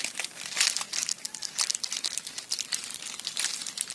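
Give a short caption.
Crinkling, crackling rustle: a dense run of small sharp crackles through the whole stretch.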